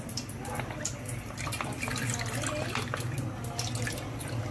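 Milk pouring in a stream from a carton into a frying pan, splashing and spattering with scattered small crackles, over a steady low hum.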